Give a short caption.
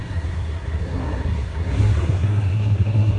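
Passenger train pulling away, heard from an open carriage window.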